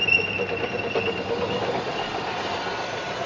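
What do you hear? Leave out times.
Tank passing by.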